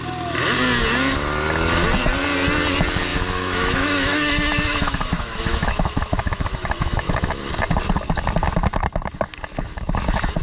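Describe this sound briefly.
Yamaha Banshee two-stroke twin engine in a racing lawnmower, its revs climbing and dipping as the mower pulls away.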